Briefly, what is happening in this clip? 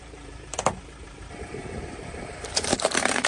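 Hard plastic toy cars cracking and snapping as a car tyre rolls over and crushes them on asphalt.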